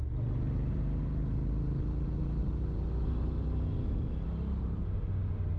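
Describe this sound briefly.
Honda NC750X's parallel-twin engine heard from the bike while riding, its pitch repeatedly rising as it accelerates and falling as the throttle is closed.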